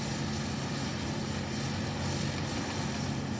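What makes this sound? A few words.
forestry machine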